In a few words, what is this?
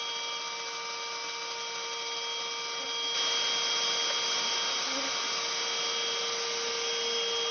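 vacuum motor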